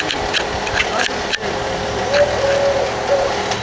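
Four sharp clicks in the first second and a half over faint outdoor background, with a faint wavering tone in the second half; the sound cuts off just before the end.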